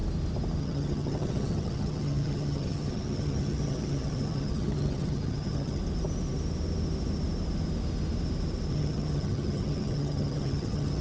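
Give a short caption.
Helicopter in flight: steady rotor and engine noise with a high whine that wavers slightly in pitch.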